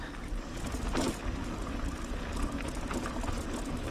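Mountain bike rolling downhill on a dry dirt trail: tyre noise on loose dirt and the bike rattling over bumps, with a sharper clatter about a second in. A low wind rumble sits on the microphone throughout.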